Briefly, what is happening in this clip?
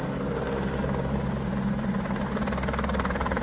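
Eurocopter AS350 AStar single-engine turbine helicopter flying low and hovering, with a steady, close rotor beat and engine noise.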